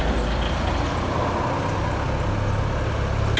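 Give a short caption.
Yale forklift engine running, with a few sharp knocks.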